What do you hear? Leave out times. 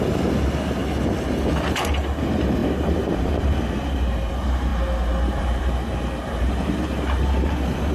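Excavator's diesel engine and hydraulics running while digging and loading dirt, a steady low rumble that grows heavier for long stretches as the machine works under load. Several sharp knocks sound through it.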